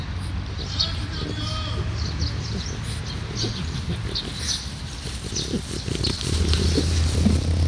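Elderly French bulldog sniffing and snuffling through grass at close range. A low rumble grows louder over the last few seconds.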